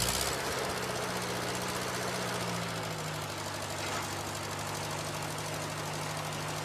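Tractor engine running steadily at a low, even rhythm.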